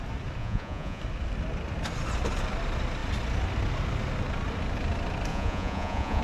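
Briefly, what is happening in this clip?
City street traffic: motor vehicles, among them a heavy vehicle such as a bus or truck, running past as a steady low noise.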